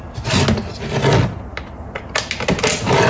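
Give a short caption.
Hand work in a garage: scattered knocks, clicks and clunks of tools and hardware being handled, with a few louder bunches of clattering.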